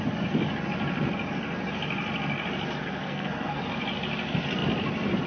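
A tour boat's engine running steadily, heard from the open deck, with water and wind noise mixed in.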